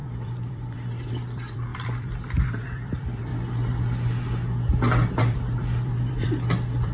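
Tableware sounds at a meal: a plastic cup set down on a wooden table with a thump about two and a half seconds in, then sharp clicks and scrapes of a fork against a plate a couple of seconds later, over a steady low hum.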